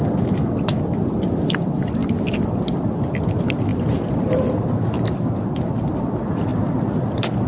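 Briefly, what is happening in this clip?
Small dog eating from a hand.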